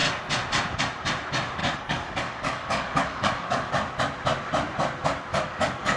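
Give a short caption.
Nickel Plate Road 765, a 2-8-4 Berkshire steam locomotive, working toward the listener with a fast, steady beat of exhaust chuffs that grows louder as it approaches.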